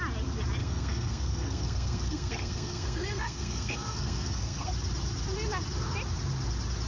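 Outdoor background noise: a steady low rumble with an even high-pitched drone over it, and a few short chirping glides scattered through.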